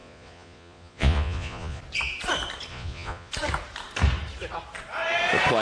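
Sharp clicks of a table tennis ball between points, with two heavy thumps about one second and about four seconds in, in a large hall. Near the end a person shouts loudly.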